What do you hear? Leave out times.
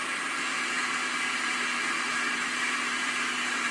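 Countertop blender with a stainless-steel base running steadily, blending a banana and almond-milk smoothie. Its motor hum shifts slightly in pitch a few times.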